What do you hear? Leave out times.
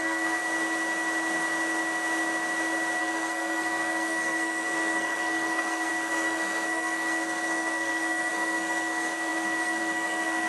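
Laser cutter's fume extraction filter unit running, really loud: a steady, even rushing blower noise with a high whine and a lower hum held constant throughout.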